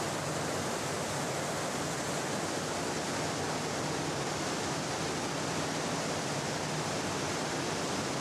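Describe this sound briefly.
Steady rush of churning seawater in a cruise ship's wake, a constant hiss with no let-up.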